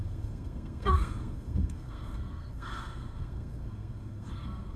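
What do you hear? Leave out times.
A young woman crying with gauze in her mouth after oral surgery: a series of shaky, gasping breaths and sighs.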